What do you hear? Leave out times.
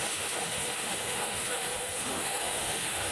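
Cut okra (ladies' finger) sizzling steadily in hot oil in a kadai as it starts to fry.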